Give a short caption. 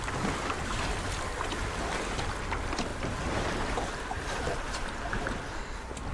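Wind rushing over the microphone in a steady low rumble, with water lapping around the dock pilings.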